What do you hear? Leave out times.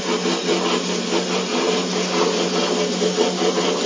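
Emco Compact 8 lathe spindle running: a steady hum with a fast, irregular rattle over it and a thin high whine. This is the spindle noise the owner is troubleshooting.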